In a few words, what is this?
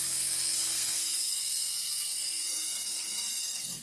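power drill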